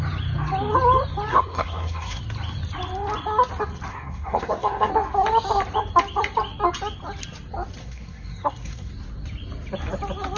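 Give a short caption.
Backyard chickens, hens and roosters, clucking in repeated bursts as they feed.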